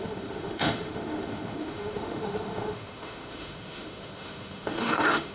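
Fenugreek-leaf and tomato curry sizzling in an aluminium kadai while a metal spatula stirs it, with a few sharp knocks and scrapes of the spatula against the pan, the sharpest about half a second in.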